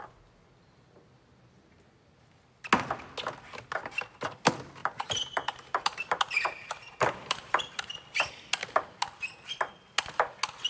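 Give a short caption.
Table tennis rally.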